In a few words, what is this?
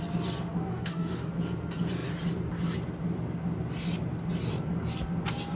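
hand rubbing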